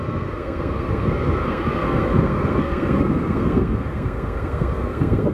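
Jet engines of a Boeing 737-800 (CFM56) running steadily as the airliner rolls out along the runway after landing, heard from the runway side. Wind rumbles heavily on the microphone.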